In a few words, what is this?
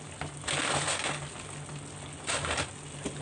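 frying pan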